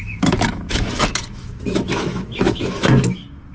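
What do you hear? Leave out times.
Irregular knocks, thunks and clatter.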